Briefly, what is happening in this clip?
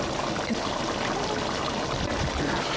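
Chicken karahi gravy simmering and bubbling in a pot.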